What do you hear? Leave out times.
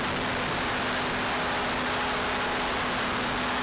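RC model airplane's engine and propeller running at a steady, unchanging speed in flight, heard from a camera mounted on the plane with wind rushing over it.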